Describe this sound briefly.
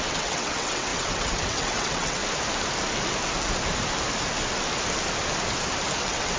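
Steady rain with thunder.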